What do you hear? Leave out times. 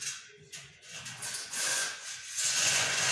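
Metal drywall profiles being handled on a concrete floor: scraping and rubbing swells.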